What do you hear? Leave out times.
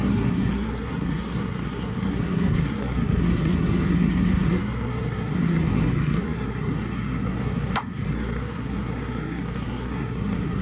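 2023 AGT H12 mini excavator's Briggs & Stratton 420cc single-cylinder gas engine running steadily, its note swelling and dropping back in stretches as the boom, arm and bucket are worked hydraulically.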